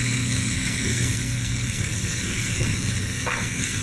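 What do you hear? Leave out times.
A K'nex toy truck's small electric motor running its plastic gear train, a steady whirring hum.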